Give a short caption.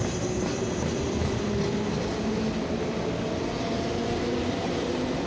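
A JNR 489 series electric multiple unit runs past close by. Its motors whine in tones that rise slowly in pitch as it gathers speed.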